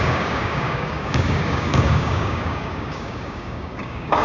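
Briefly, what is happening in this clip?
Basketball bouncing on a hardwood gym floor and hitting the rim and backboard during shooting, a string of irregular thuds over steady background noise.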